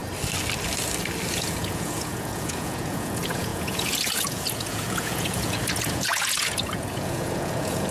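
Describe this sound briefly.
A plastic gold pan being worked in a tub of muddy water: water sloshing and trickling off the pan's lip as gravel and sediment are washed out, with louder splashes and pours now and then as the pan is dipped and tipped.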